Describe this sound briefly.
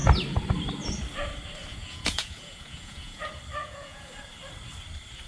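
Night insects chirring steadily and high-pitched.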